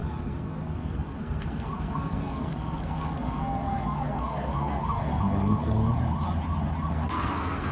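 An emergency-vehicle siren warbling rapidly up and down, about two to three sweeps a second, over a steady low hum. The siren cuts off about seven seconds in, giving way to a rushing hiss for about two seconds.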